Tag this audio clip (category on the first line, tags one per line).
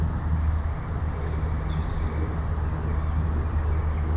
Soundscapes > Nature
alice-holt-forest
field-recording
meadow
natural-soundscape
nature
phenological-recording
raspberry-pi
soundscape